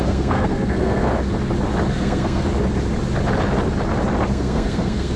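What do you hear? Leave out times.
Sightseeing ship under way: the steady low drone of its engines, with the wake churning and rushing behind the stern. Wind buffets the microphone in uneven gusts.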